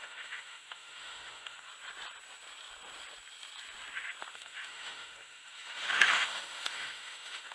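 Footsteps through snow-covered tall dry grass, with stalks brushing and crackling, and one louder rustle about two-thirds of the way through.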